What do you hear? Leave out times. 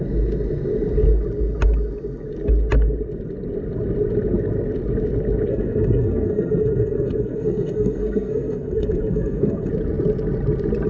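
Underwater sound during a scuba ascent: a steady low drone with faint humming tones, broken a few times by short hissing bursts of a diver's exhaled regulator bubbles.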